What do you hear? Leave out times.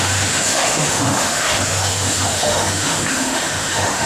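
Sliced onions frying in hot ghee and melting fat in a large metal pot, a steady sizzle.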